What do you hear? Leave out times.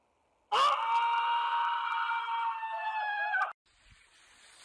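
Short excited exclamations.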